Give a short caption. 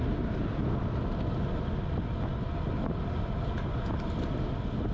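Steady wind noise buffeting the microphone of a camera on a road bike riding at about 26 to 31 mph, heaviest in the low rumble.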